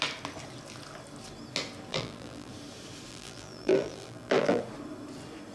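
Metal spoon knocking and scraping against a glass mixing bowl while stirring crumbly cornmeal dough: about seven sharp clinks, the loudest a little past halfway.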